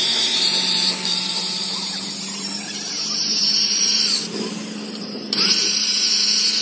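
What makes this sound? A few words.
power tool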